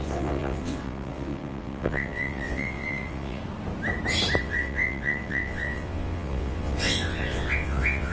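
A bird chirping in three quick runs of short rising notes, about five a second, the first starting about one and a half seconds in.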